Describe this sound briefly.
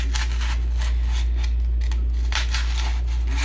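Short, irregular clicks and rustles of artificial flower picks and plastic stems being handled and pushed into a vase, over a steady low hum.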